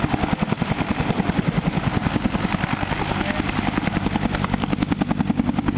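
Bell AH-1 Cobra attack helicopter at takeoff: the main rotor beats fast and loud, about ten blade slaps a second, over the steady rush of its turbine.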